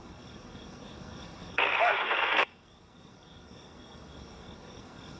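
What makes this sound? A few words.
diesel locomotive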